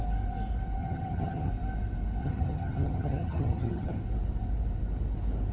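Alishan Forest Railway train running, heard from inside the passenger carriage: a steady low rumble, with a steady whine over it that fades out about three and a half seconds in.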